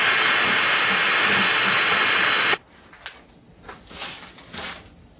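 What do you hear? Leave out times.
Electric heat gun blowing steadily, with a few sharp clicks over it, as it heats the epoxy-bonded fiberglass skin of a wooden canoe hull for scraping and peeling.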